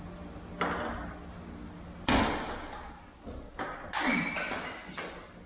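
Table tennis rally: the ball cracks off the players' bats and bounces on the table, about six sharp knocks with a short ring, irregularly spaced, the loudest about a third of the way in.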